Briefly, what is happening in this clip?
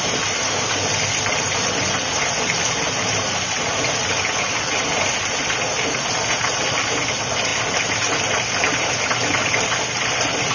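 Pork chops sizzling in hot cooking oil in a frying pan.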